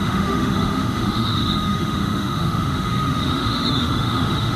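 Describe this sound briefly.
Boeing 737's jet engines running as the airliner rolls along the runway.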